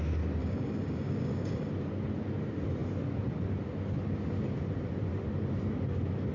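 Steady low rumble and hum of background room noise, with one sharp click near the end.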